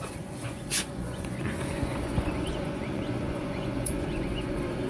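Newly hatched chukar partridge chicks peeping faintly on a hatching tray, the peeps growing more frequent in the second half, over the steady hum of the incubator. Two sharp clicks, about a second in and near four seconds, as the incubator is opened.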